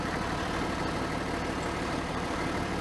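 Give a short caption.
International Harvester 1066 tractor engine idling steadily.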